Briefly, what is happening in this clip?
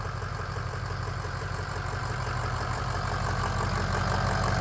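A 2005 Ford F-250's emissions-deleted 6.0 L Power Stroke V8 turbodiesel idling steadily through a 4-inch exhaust. It grows louder and softer as the microphone moves around the truck.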